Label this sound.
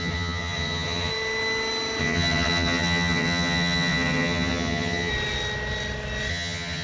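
model helicopter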